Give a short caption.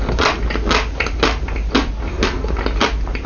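Close-miked chewing of an ice cream bar. It starts with soft, quiet mouth sounds.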